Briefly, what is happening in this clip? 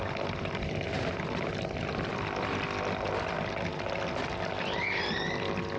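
Electric air pump running with a steady hum, pushing air through a homemade gasoline-vapour generator to feed a burning gas-stove burner.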